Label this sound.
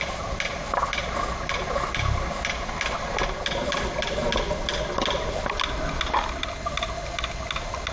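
clicking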